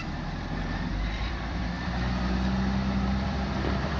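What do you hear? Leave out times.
Valtra T174e tractor's six-cylinder diesel engine running steadily under load as the front loader works a gravel pile.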